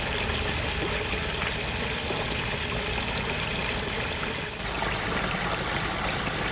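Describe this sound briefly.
Garden waterfall: water spilling over stone ledges and splashing into a pond with a steady rushing sound.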